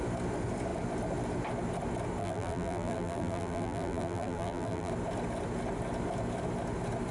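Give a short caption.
Air-conditioning condenser's scroll compressor and fan running with a steady hum, while a ratchet wrench clicks in a quick regular run as the liquid-line service valve is shut to start a pump down. The scroll compressor is damaged and pumping very little, which the technician traces to its internal relief valve.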